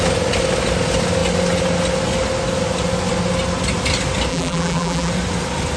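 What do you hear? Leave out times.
Kubota DC-105X rice combine harvester's diesel engine running steadily under load while it cuts and threshes flattened rice, a continuous low drone with a steady whine over it.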